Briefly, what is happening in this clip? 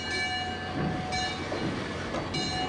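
Lehigh Valley 0-6-0 steam locomotive and an open excursion car rolling slowly past on steel wheels.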